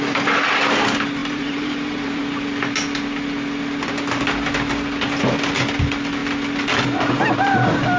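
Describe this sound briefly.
Thin copper tubing being handled and wound around a steel sleeve: scattered light clicks and metal taps.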